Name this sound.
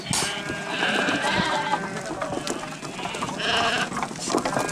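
sheep flock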